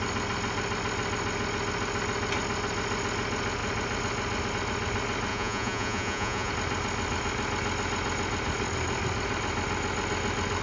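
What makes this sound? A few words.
engine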